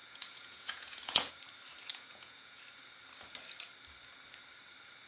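Clear plastic card sleeve being handled as a chrome trading card is slid into it: scattered crinkles and small clicks, the sharpest about a second in.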